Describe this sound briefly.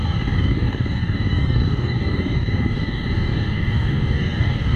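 UH-60 Black Hawk helicopter in flight, heard up close at the fuselage: a loud, steady rumble of the rotor and turbine engines with a constant high-pitched whine over it.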